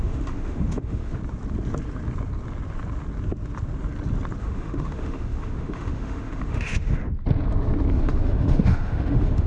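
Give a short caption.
Mountain bike ridden fast down a dirt forest trail: wind buffets the microphone over a steady rumble of tyres on dirt, with many quick rattling clicks from the bike over bumps.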